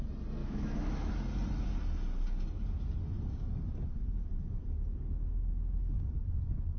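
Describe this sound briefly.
A car driving along a town street, heard from inside its cabin as a steady low road and engine rumble.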